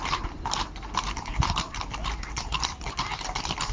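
Hooves of several ridden horses walking on an asphalt road, an irregular clatter of clip-clops.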